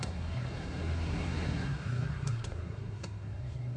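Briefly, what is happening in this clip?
Small metallic clicks of an Allen key against a stainless-steel motorcycle muffler as its cover screws are worked.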